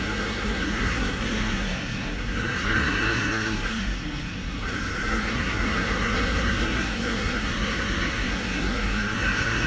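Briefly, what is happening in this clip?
Sport quad (ATV) engine heard from on board while riding, its pitch rising and falling several times as the throttle is opened and closed.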